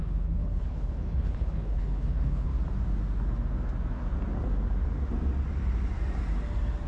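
Street traffic noise: the steady low rumble of car engines and tyres on a city street.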